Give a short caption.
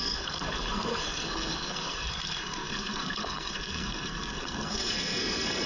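Scuba diver breathing through a regulator, heard underwater.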